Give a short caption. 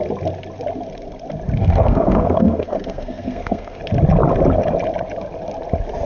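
Scuba diver breathing underwater through a regulator.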